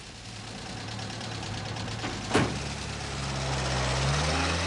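Lorry engine running and growing louder, its note rising after a sharp knock about two and a half seconds in.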